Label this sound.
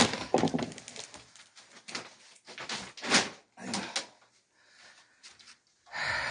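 sliding door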